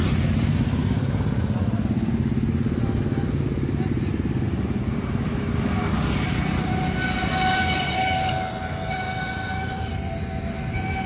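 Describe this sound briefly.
Road traffic heard from a moving vehicle: a steady low engine rumble.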